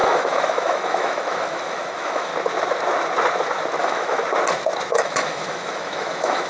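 Cooked rice tipped from an aluminium pot into a hot wok of sauce over a gas flame, under a steady hiss of the wok sizzling and heavy rain. About four to five seconds in, a few sharp clicks and knocks as the pot and hand scrape the last rice into the wok.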